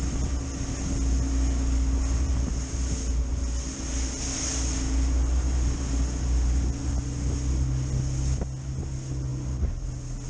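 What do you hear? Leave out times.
Outboard motor running as an aluminium boat drives across choppy open water, with wind buffeting the microphone and the hull knocking and throwing spray through the chop.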